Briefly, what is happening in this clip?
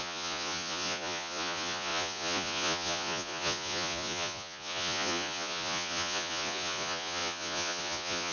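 Polythene bag of baby spinach being squeezed and handled, with a dense, continuous crinkling and crackling of the thin plastic.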